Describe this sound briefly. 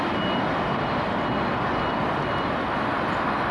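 Freight train of empty open box wagons rolling past on a curve.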